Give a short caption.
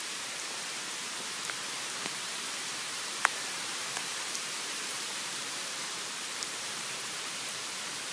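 Steady rain falling on pavement and grass, an even hiss with single drops ticking sharply now and then.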